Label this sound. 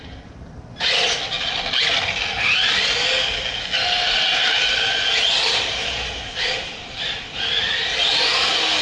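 RC car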